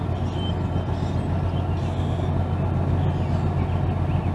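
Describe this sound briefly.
Steady low drone of a Great Lakes freighter's engines as the ship gets underway out of the lock; there is no horn.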